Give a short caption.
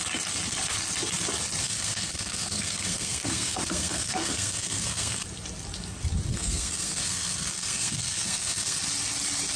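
Ginger, garlic and cumin paste frying in hot oil with curry leaves and dried chillies in a nonstick wok: a steady sizzle, with a silicone spatula stirring and scraping now and then.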